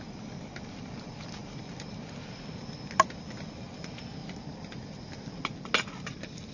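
A few short, sharp clicks over faint steady background noise, the loudest about two and a half seconds in and another about five and a half seconds in.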